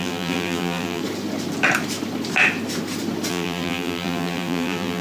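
Two short sharp clicks, a faint one nearly two seconds in and a much louder one just after, over a low steady hum.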